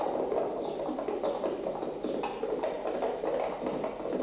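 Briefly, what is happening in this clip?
Horses galloping, a rapid clatter of many hoofbeats on a dirt track, with short high falling sounds now and then over it.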